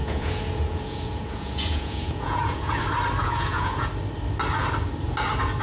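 Butter melting and sizzling in a nonstick wok while a spatula stirs it round. The sizzle comes up about two and a half seconds in, with a few sharper scrapes of the spatula against the pan.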